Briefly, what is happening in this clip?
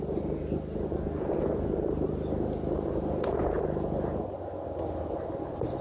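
A golf driver striking a teed ball.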